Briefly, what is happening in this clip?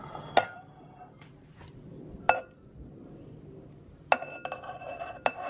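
Metal spoon clinking against a glass bowl while scooping stewed fish head.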